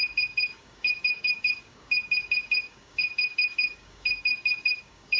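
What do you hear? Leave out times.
DJI Inspire 1 remote controller beeping while its firmware update installs.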